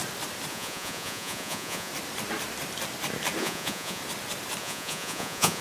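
Felting needles in a multi-needle holder stabbing repeatedly into wool, a faint run of soft ticks about three a second, with one sharper tick near the end.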